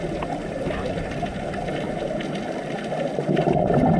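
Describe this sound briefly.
Underwater ambience picked up by a scuba diver's camera: a steady low rushing.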